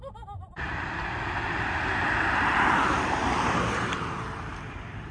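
A car going past at speed, a rush of engine and road noise that starts abruptly about half a second in, swells to a peak in the middle and fades away near the end.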